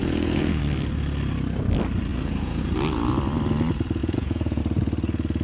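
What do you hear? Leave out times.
KTM 250 SX-F's single-cylinder four-stroke engine running on a motocross track.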